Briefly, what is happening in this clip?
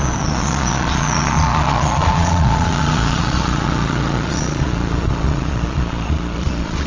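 Outdoor background noise.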